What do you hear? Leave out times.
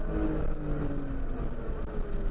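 Race car engine heard from inside the cabin, revving up through the gears and dropping back again and again as the car accelerates and brakes around the circuit, over a heavy steady low road rumble.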